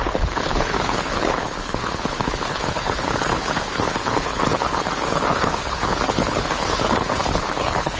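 Steady rain falling, with a dense run of close drops striking.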